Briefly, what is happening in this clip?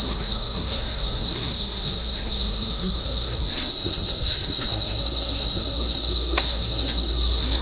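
Steady high-pitched chorus of insects, like crickets, trilling without a break.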